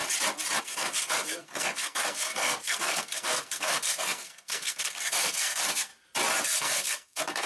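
Frost and ice being scraped by hand off the inside walls of a freezer compartment while it is being defrosted. The scraping comes in quick repeated strokes, with short pauses about six seconds in and again just after seven.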